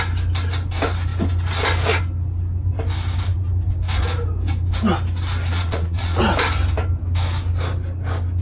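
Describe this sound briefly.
A set of pull-ups on a freestanding metal pull-up tower: scattered clicks, knocks and rubbing from hands and the frame, with a few short grunts or strained breaths, over a steady low hum.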